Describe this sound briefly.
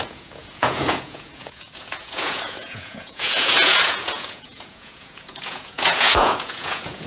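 Rummaging through cardboard boxes and packets on metal shelving.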